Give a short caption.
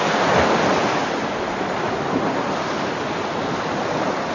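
Small waves breaking and washing up a sandy beach.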